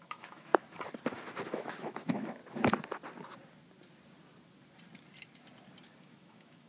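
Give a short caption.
Small metal and plastic Beyblade top parts being handled and clicked together by hand.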